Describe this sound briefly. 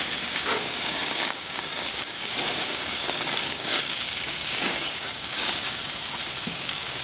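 Hamburger patties sizzling on a grill grate over open flames: a steady hiss with many small crackles as fat drips into the fire and flares up.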